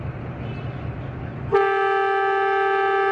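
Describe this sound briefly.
ZCU-20 diesel-electric locomotive pulling away with its engine running as a steady low rumble.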